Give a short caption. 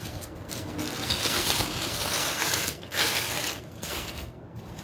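Rustling and crinkling handling noises in a few stretches.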